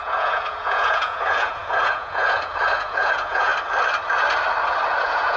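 Athearn HO-scale GE ES44AC model locomotive's Tsunami2 sound decoder playing its diesel start-up sequence through the model's small speaker: rhythmic chugging about three times a second that settles into a steady engine sound about four and a half seconds in.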